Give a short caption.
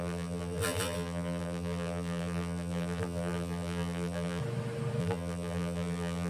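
Pisang molen, bananas wrapped in dough, deep-frying in a wok of bubbling oil.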